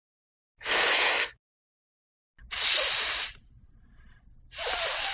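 The /f/ speech sound held as a long 'fff' hiss three times, each just under a second, with pauses between.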